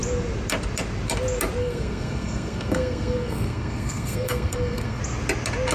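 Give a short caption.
Light metal clicks and ticks of a hex key working a mounting bolt in an aluminium roof-rail channel as the bolt is threaded in by hand.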